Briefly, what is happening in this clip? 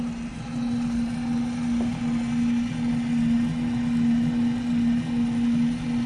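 DeWalt 18V XR brushless cordless drill running continuously, turning the drum of a homemade mini washing machine, with a steady motor hum.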